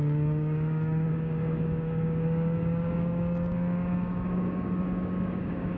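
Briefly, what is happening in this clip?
Yamaha XJ6's 600 cc inline-four engine running steadily at highway cruising speed.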